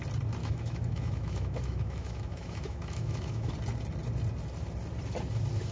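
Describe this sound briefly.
Truck engine running steadily as the truck drives slowly over a dirt track, heard from the cab.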